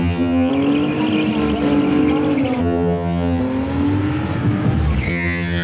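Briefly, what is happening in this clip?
Two BMW E36 sedans drifting.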